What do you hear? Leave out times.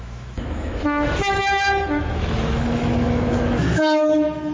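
Trains sounding their two-tone air horns over and over, each blast stepping between a higher and a lower note, with the rumble of the trains passing in between.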